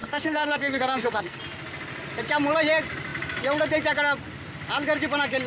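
A man talking in four bursts over a steady low background hum.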